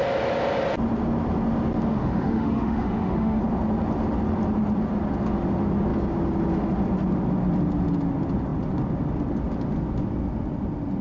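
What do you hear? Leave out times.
Car engine and road noise heard from inside a moving car: a steady drone with a low hum.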